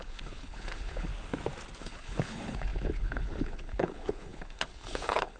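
Hunting gear being handled beside a pickup truck: a hard rifle case set down on gravel, with irregular knocks, clicks and footsteps on gravel, and a longer scrape about five seconds in.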